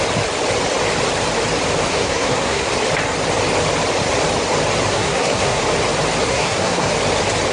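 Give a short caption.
Heavy rain falling steadily: an even, unbroken rush of water.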